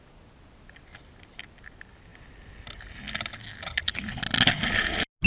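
Clicking and crunching picked up by an underwater camera on a fishing line. It starts as faint scattered clicks and builds over the last few seconds into a dense crackle as a fish attacks and mouths the chicken-offal bait. It cuts off abruptly near the end and gives way to a loud low rumble.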